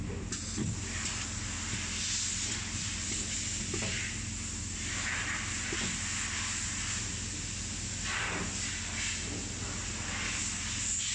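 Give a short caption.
Steady hum of an automated assembly machine with a constant high whine, broken by irregular short hissing bursts and a few light clicks.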